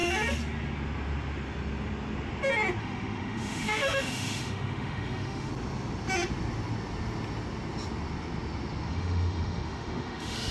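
Heavy diesel trucks running in low gear up a mountain grade, a steady low engine drone. Over it come several short horn toots, and a longer horn blast near the end.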